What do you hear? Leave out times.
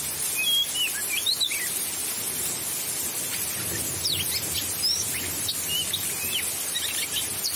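Oriental magpie-robin singing in spells of quick, varied whistled notes that rise and fall, with pauses between the spells. Under it is a steady rushing hiss with a low rumble.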